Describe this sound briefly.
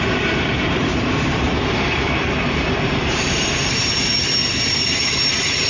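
Tank cars of an oil train rolling slowly past on a curve: a steady rumble of steel wheels on rail, with high flange squeal that comes and goes.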